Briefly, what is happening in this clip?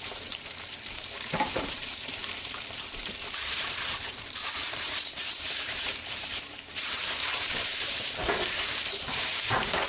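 Breaded pork cutlet frying in hot oil in a pan: a steady sizzle and bubbling. Metal tongs click against the pan a few times.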